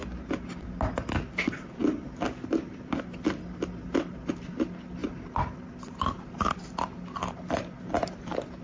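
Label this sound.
chalk chewing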